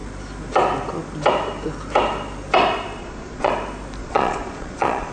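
Kitchen knife chopping on a wooden cutting board: seven sharp knocks, one roughly every two-thirds of a second.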